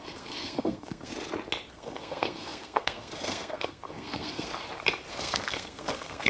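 Close-miked chewing of a mouthful of food, with irregular wet mouth clicks and smacks.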